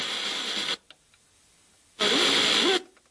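FM tuner receiving a weak, distant station through heavy hiss. The audio cuts out abruptly to near silence as the tuner's muting engages, comes back for under a second as a loud burst of station audio with a voice in it, then cuts out again: the muting of a tuner being stepped across the band, catching a fading sporadic-E signal.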